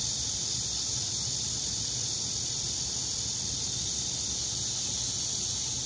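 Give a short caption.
Cicadas singing in a steady, unbroken high-pitched chorus.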